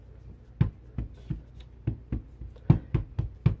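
Acrylic stamp block tapped and pressed onto an ink pad to ink a clear stamp: a string of light, irregular clicks and taps, the loudest near three seconds in.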